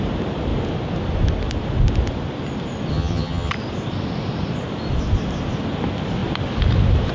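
Strong wind rushing through the trees, with low gusts buffeting the microphone and a few sharp crackles from a wood campfire.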